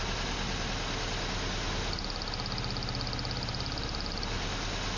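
Four-cylinder car engine idling roughly with spark plug lead number 2 pulled, running on three cylinders. The change in the idle shows that lead is delivering spark. A fast, high-pitched ticking comes in about two seconds in and stops near the end.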